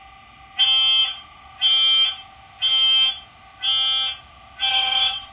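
Sound-fitted Bachmann Class 66 diesel model's decoder playing the locomotive's start-up sequence through its small onboard speaker. A steady hum is followed by five loud, buzzing alarm beeps about once a second, and a short loud burst near the end.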